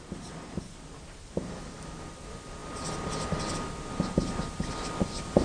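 Marker writing on a whiteboard: short taps and scratchy strokes as figures are written, getting busier and louder in the second half.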